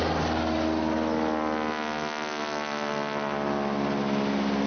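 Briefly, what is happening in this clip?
A Boeing Stearman biplane's radial engine and propeller droning loudly overhead during a display flight.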